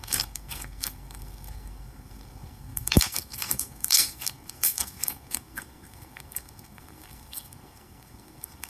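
Glossy clear pink glitter slime squeezed and kneaded by hand, giving sticky clicks and pops, the loudest pop about three seconds in. The sounds thin out over the last few seconds as the slime is stretched.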